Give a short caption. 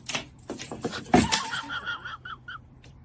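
A cat's paws thumping and scrabbling on a wooden floor as it leaps and pounces at a feather toy on a string.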